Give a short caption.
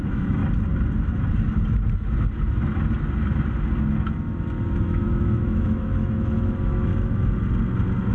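A racing hatchback's engine running hard under race load, heard from inside the cabin; its pitch climbs and drops again and again as it goes through the gears, over a constant rumble of road and drivetrain noise.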